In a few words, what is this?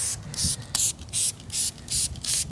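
spray bottle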